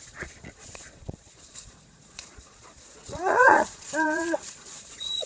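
A dog gives two short whining yowls about three seconds in, the second held on one steady pitch, and a faint high whimper near the end. Before that there are only faint scuffles.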